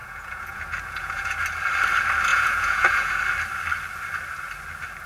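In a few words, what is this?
car engine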